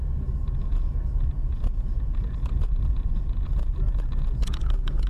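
A car on the move: a steady low rumble of engine and road noise, with a faint steady whine and a few light clicks that grow more frequent near the end.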